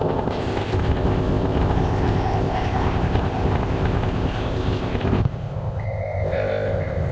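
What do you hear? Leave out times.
Car engine running hard as the car slides through turns.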